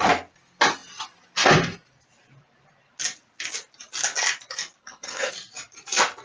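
Trading card packs and box packaging being handled by hand: a series of short crinkles and rustles of wrapper and cardboard, with one sharp snap about one and a half seconds in that is the loudest sound.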